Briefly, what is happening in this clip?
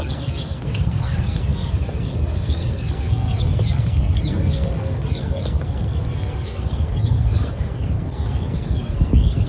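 Small birds chirping and twittering in the park trees.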